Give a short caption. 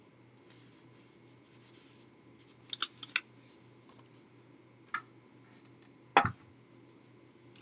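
Sparse light clicks and taps of paper and small craft pieces handled on a tabletop.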